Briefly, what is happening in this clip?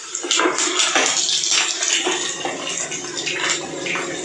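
Hot oil sizzling and crackling in a nonstick kadhai as shallow-fried baby potatoes are scooped out with a perforated wooden spoon, with irregular taps and scrapes of the spoon against the pan.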